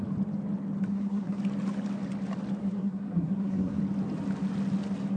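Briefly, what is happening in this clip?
Running river water with a steady low mechanical hum underneath.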